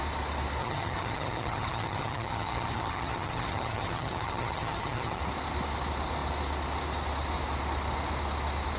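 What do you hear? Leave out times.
Large cruise ship's machinery running while berthed, a steady low drone with a few faint steady tones above it.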